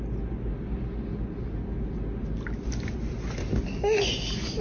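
A toddler's short voiced sounds, once about four seconds in and again just before the end, over a steady low room hum.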